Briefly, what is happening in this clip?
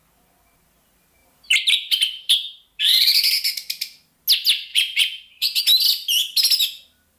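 Orange-headed thrush (anis merah) singing loudly in bursts: about a dozen short, varied phrases of fast whistled notes and glides mixed with harsh, scratchy chatter, separated by brief pauses.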